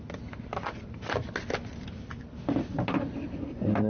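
Irregular light plastic clicks and taps as the snap-on back covers of Samsung Galaxy S5 phones are pressed into place and the phones are handled, with a few duller knocks near the end as phones are set down on a hard table.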